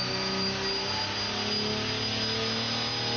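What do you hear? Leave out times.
Turbocharged Ford 300 (4.9 L) inline six on an engine dyno making a pull at about 2.5 psi of boost.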